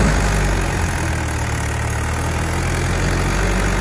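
Mahindra 575 DI tractor's four-cylinder diesel engine running steadily at low speed under load, pulling a heavily laden sugarcane trailer forward.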